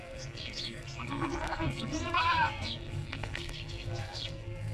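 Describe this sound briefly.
Desi goats, adults and kids, bleating again and again, several animals calling one after another and sometimes together, over a steady low hum.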